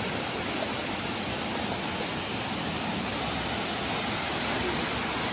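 Waterfall rushing steadily into its pool: an even hiss of falling water with no breaks.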